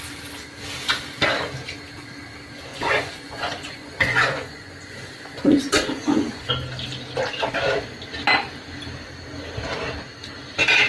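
Spatula scraping and knocking against a non-stick kadhai as it stirs a freshly watered masala gravy, in irregular strokes, with one sharp knock about eight seconds in.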